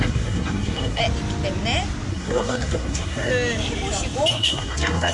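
A woman talking in Korean, over a steady low background rumble.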